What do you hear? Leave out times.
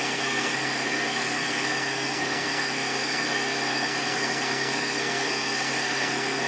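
Combined rice mill running continuously with a steady machine hum and a high whine.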